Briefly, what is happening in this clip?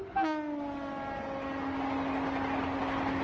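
A WAP-7 electric locomotive sounds a long steady horn as it approaches at speed.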